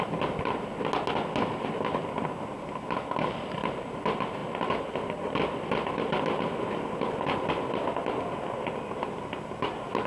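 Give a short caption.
Fireworks display.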